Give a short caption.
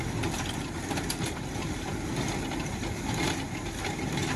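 An engine running steadily, with many small clicks and knocks over it.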